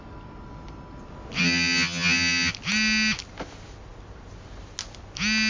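A mobile phone ringing in short buzzing rings: three in quick succession, each about half a second, then a pause and a fourth near the end.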